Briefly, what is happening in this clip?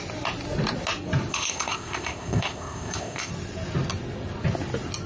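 Irregular light metal clicks and clinks from a flat pin spanner working the flange nut that clamps a flap disc onto an angle grinder's spindle.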